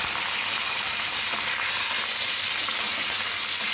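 Fish steaks shallow-frying in hot oil in an aluminium kadai: a steady, loud sizzle.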